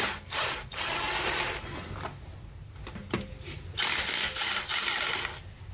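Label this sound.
impact driver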